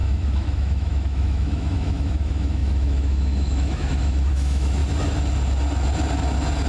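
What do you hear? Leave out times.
Freight train passing close by.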